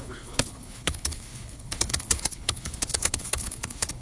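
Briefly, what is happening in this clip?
Typing on a Chromebook laptop keyboard: quick, uneven runs of key clicks with short pauses between words.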